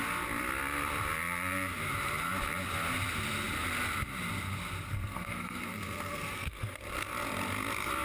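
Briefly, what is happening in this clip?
Dirt bike engine revving up and down through the throttle as it races, heard from a camera mounted on the bike.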